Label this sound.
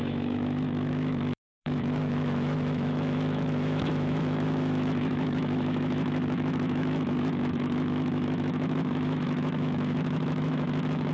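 motorcycle exhaust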